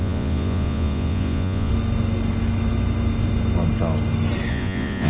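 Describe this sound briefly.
Mori Seiki MV-40B machining center spindle running steadily at its 8,000 RPM maximum, a very quiet, even hum with a thin high whine.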